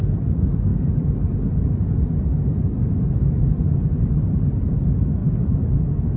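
Steady low rumble of a Boeing 737-800 heard from inside the passenger cabin: engines and airframe running with no change in pitch or level.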